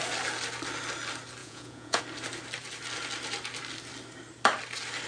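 Pure badger shaving brush swirled in a tub of soft shaving cream to load it: a faint bristly scrubbing, with two small clicks, about two seconds in and near the end.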